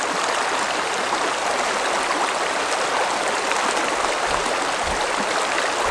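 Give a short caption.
Shallow, rocky mountain creek running over stones.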